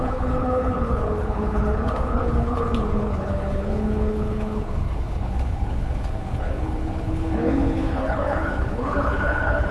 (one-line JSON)
{"title": "Jl. DR. Setiabudhi, Isola, Sukasari, Kota Bandung, Jawa Barat, Indonesia - Indonesian prayer ambience and rain", "date": "2018-11-22 13:14:00", "description": "Recorded with Roland R09 just inside patio doors: afternoon prayer chants are heard after a rain shower, rain resumes, there is some thunder, the prayer chants resume in the rain, and some ambience of the city can be heard.", "latitude": "-6.85", "longitude": "107.59", "altitude": "965", "timezone": "Asia/Jakarta"}